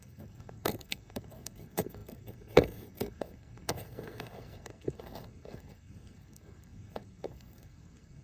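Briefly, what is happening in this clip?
Kitchen knife cutting up a raw whole chicken on a steel tray: irregular wet cutting and tearing through skin and joints, with scattered sharp clicks and knocks.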